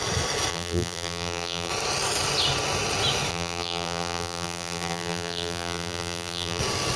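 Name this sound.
blowtorch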